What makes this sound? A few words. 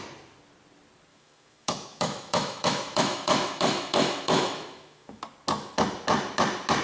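drill and hammer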